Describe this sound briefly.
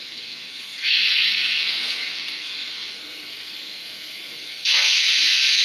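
Sound of an N-scale model steam locomotive.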